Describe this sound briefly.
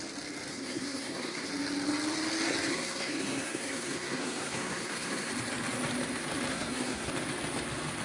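Märklin H0 model train running.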